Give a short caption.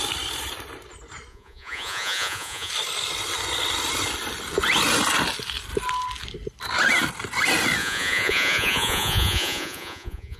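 RC buggy driving hard on dirt, its Robitronic Razer Eight brushless motor whining up and down in pitch as it accelerates and brakes, with tyres scrabbling and spraying dirt.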